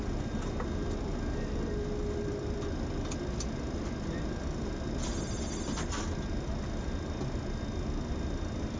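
Steady cockpit noise of a Boeing 737-800 on the ground with its engines running. About four and a half seconds in, a brief, rapid, high-pitched ringing rattle sounds for under a second.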